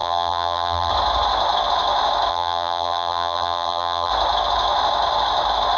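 Steady simulated diesel engine idle from the RC model truck's sound module, played through its small speaker.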